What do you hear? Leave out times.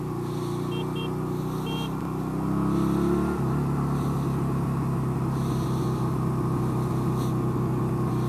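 1985 Honda Rebel 250's air-cooled parallel-twin engine running on the move.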